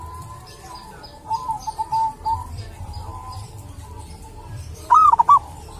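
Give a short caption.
Zebra dove (perkutut) cooing.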